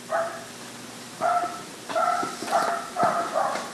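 A dog barking faintly and muffled, about six short barks spread through a few seconds.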